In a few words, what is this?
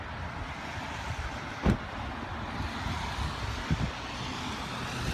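vehicle noise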